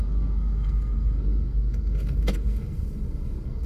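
Low, steady engine rumble inside a car standing on a ferry's vehicle deck. It drops away about three seconds in, just after a sharp click. A faint thin tone sounds during the first second and a half.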